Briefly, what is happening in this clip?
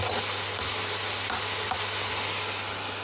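Onion paste frying in hot oil in a pan: a steady sizzle, with frequent clicks and taps of a spatula stirring against the pan.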